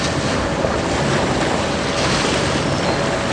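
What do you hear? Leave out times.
Steady machinery hum of the steam-turbine Great Lakes bulk freighter Wilfred Sykes passing close by, with a thin steady whine above it, over wind on the microphone and moving water.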